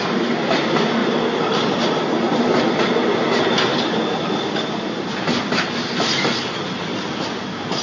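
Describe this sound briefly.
Freight train of container and trailer wagons rolling past: a steady rumble of steel wheels on rail, broken by sharp clacks in groups as the wheelsets cross rail joints.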